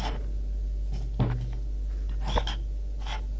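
Spoon scraping and clinking against a glass bowl while stirring a thick mixture: short scrapes at irregular intervals, a sharper clink just after the start, over a steady low hum.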